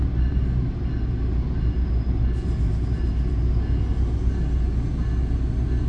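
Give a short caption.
Steady low rumble inside a Bombardier MultiLevel commuter coach as the train rolls slowly along a station platform, with a faint high whine above it.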